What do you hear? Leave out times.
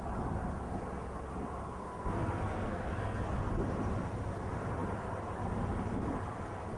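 Wind buffeting the microphone in a dust storm.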